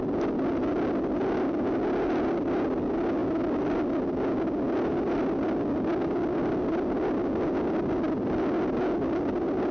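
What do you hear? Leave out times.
Steady, loud travel noise on the camera's microphone: wind and road noise with no engine note standing out and no change in level.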